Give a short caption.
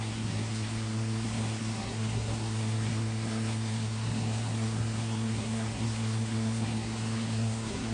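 Motorboat engine running under way.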